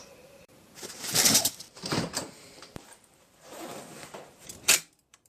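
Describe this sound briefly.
Rustling of a padded winter jacket and camera handling close to the microphone: several noisy bursts.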